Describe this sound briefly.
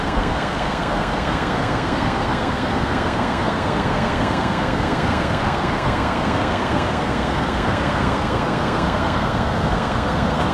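Fast, shallow mountain river rushing over rocks and rapids, a steady broad hiss of water, with wind buffeting the microphone.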